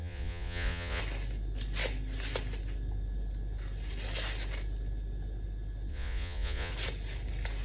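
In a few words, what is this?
paintbrush handle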